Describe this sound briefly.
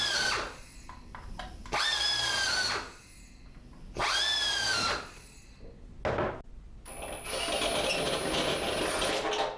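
Power drills boring holes in a thin aluminium panel.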